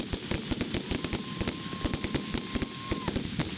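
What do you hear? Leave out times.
Fireworks display.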